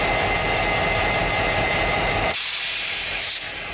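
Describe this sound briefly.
EMD SD50-2 diesel locomotives running past at switching speed, with the rumble of their engines and the clatter of wheels over the rails.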